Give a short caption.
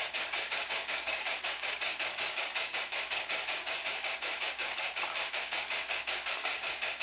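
A 3D-printed screw counting machine running: its motor-driven plastic disc turns and loose steel screws rattle and knock on it in a rapid, even rhythm.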